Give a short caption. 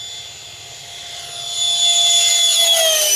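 High-pitched whine of a model jet's 68 mm metal electric ducted fan, driven by a 4000kv outrunner motor, in flight. It grows louder as the jet makes a low fly-by.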